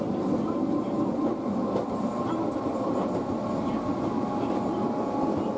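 Kumamoto City Tram streetcar running along its street track, heard from inside the car: a steady rumble of wheels and motor with a faint steady whine.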